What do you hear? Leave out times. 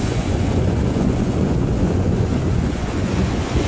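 Steady wind noise on the microphone over choppy water, as a fishing boat motors past.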